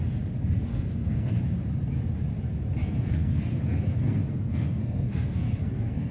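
Freight train wagons rolling past at slow speed: a steady low rumble of steel wheels on rail, with occasional clicks as wheels cross rail joints.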